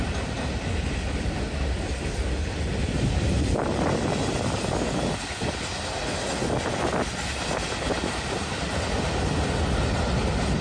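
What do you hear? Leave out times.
Freight cars of a long manifest train rolling past: a steady rumble and clatter of steel wheels on rail.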